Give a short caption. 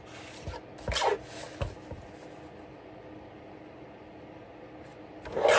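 Guillotine paper trimmer's blade arm slicing through thick scrapbook paper.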